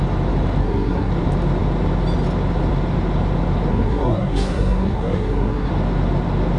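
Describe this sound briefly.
Truck's diesel engine idling steadily with the truck standing still, heard from inside the cab.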